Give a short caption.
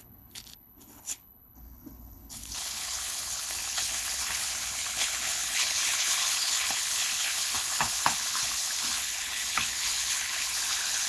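A knife cutting leek stalks on a stainless steel counter, a few sharp knocks of the blade.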